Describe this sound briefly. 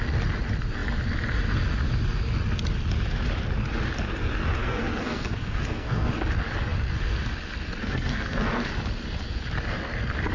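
Wind buffeting the camera microphone while a mountain bike rolls over a dry dirt singletrack, the tyres rumbling on the trail, with a few scattered clicks and rattles from the bike.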